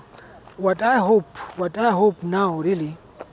Zoo-Park, Windhoek, Namibia - A story of Katutura...
Joe lives in Katutura and describes it to me...
7 January 2009, 17:39